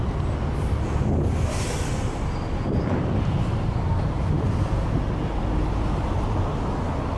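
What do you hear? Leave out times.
Steady rumble of road traffic.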